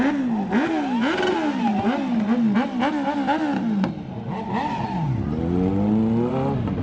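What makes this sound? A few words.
motorcycle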